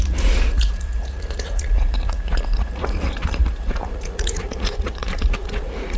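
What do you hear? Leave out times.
Close-up eating sounds of dal and rice eaten by hand.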